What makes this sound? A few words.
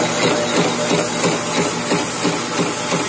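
wire straightening machine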